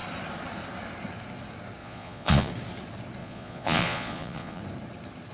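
Disposable butane lighters bursting in a fire: two sharp bangs, the louder about two seconds in and another a second and a half later, each followed by a short whoosh of flame, over the steady rush of the burning pile.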